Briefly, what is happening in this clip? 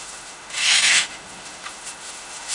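Garden fork scooping and tossing compost onto a compost pile: about four short bursts of loose material landing.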